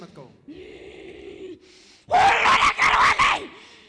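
A woman held during deliverance prayer groaning, then, a little past halfway, letting out a long, very loud, hoarse scream into a microphone held close to her mouth.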